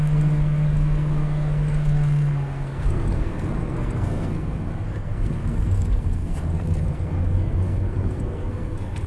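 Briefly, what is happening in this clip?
Toyota Noah 70-series minivan's engine and road rumble heard from inside the cabin while descending a mountain road.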